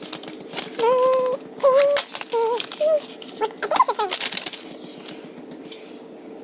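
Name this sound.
child voice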